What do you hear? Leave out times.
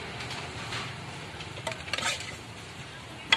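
Metal spoon clinking against an aluminium pot and seasoning jars as dry seasoning is spooned into the pot.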